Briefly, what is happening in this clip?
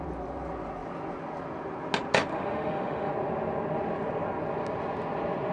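Air blower feeding a charcoal forge, running with a steady whirring hum as the fire flares.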